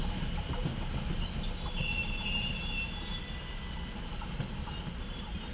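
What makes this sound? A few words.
train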